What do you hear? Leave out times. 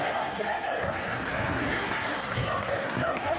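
Basketball game in a large gymnasium: a basketball bouncing on the wooden court, with short knocks scattered through, amid many overlapping voices of players and spectators calling out.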